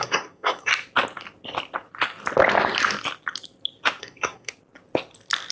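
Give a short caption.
Close-miked chewing of tahu gimbal: fried tofu and bean sprouts with crisp crackers, giving many short sharp crunches.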